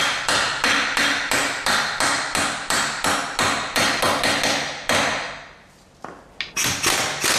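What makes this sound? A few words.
hammer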